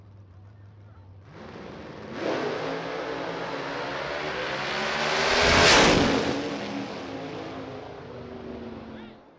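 Drag racing cars launching and accelerating hard down the strip at full throttle. The engines swell to their loudest as the cars pass close by about five and a half seconds in, then fade away.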